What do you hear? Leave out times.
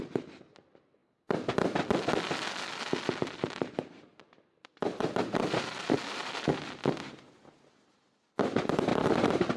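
'The Great Wall' fireworks cake (battery) firing: four bouts of rapid, crackling bangs.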